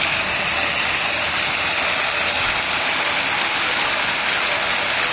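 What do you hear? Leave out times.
A water jet from a hose nozzle hitting the buckets of a small Pelton turbine wheel, giving a steady rushing spray.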